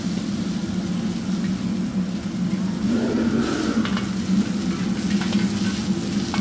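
Diced beef sizzling and hissing in a hot wok, over the steady low drone of a gas wok burner. A metal ladle stirs it, with a few sharp clicks against the wok in the second half.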